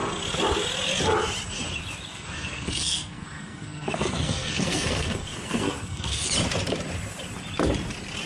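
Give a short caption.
Redcat Clawback 1/5-scale RC rock crawler clambering over loose wooden boards: irregular knocks and clunks from tyres and shifting planks, with the drivetrain whining in short spurts.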